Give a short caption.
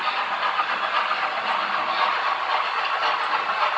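Model trains rolling along the layout's track: a steady rushing clatter of wheels and motors over the rails with a fast run of small ticks, slowly getting louder as they come closer.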